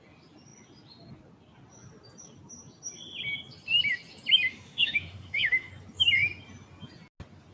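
A songbird singing: a run of loud, sharp chirped notes from about three to six and a half seconds in, with fainter bird calls further off and a low background rumble.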